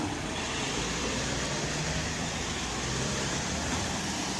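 SUVs, a Mahindra Scorpio and then a Toyota Innova Crysta, driving past one after another: a steady mix of engine hum and tyre hiss on a wet road.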